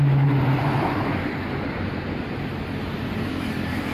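Road traffic: a vehicle passing close with a steady low engine hum that is loudest at the start and fades about a second in, then an even wash of traffic noise.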